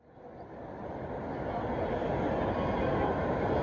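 Echoing hubbub of a busy railway station concourse: many people's footsteps and chatter blurred into a steady roar under the high roof, fading in over the first two seconds.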